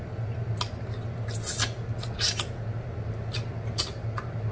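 Close-miked wet mouth sounds of eating neckbones by hand: sharp lip smacks and sucking clicks, about half a dozen, spaced irregularly, over a low steady hum.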